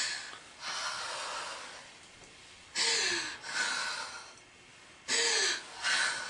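A person breathing hard in panic, with about six loud gasping breaths, two of them carrying a short falling moan. This is the strained breathing of a claustrophobic panic attack.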